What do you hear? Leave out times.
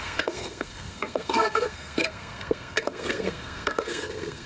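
Marinated duck pieces sizzling in oil and masala in a steel pot while steel tongs stir them, the tongs clicking and scraping against the pot at irregular intervals.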